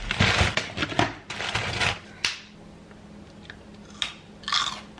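Plastic bag of lettuce crinkling while food containers are handled and set down on a granite countertop with several sharp clicks and knocks. It goes quiet midway, then comes one more short rustle near the end.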